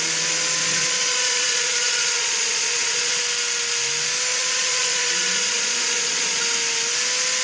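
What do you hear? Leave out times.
Electric angle grinder running continuously while grinding, a steady whine that dips slightly in pitch now and then as it is pressed on, over a loud grinding hiss.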